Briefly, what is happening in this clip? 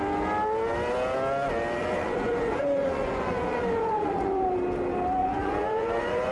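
A Ferrari's engine heard from inside the cabin at high speed.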